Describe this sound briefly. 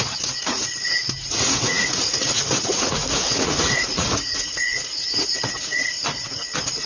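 Copra being packed down into a sack with a hand-held pole.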